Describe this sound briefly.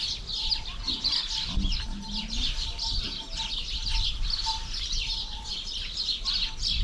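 Many small birds chirping and twittering continuously, a dense chorus of short high calls.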